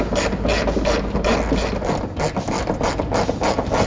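Hand ratchet with an 8mm socket tightening a bolt, its pawl clicking in an even run of about three clicks a second.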